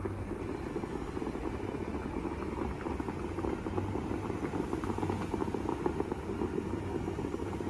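Bellagio fountain's water jets spraying high and crashing back onto the lake: a steady, dense rush and splash over a low rumble.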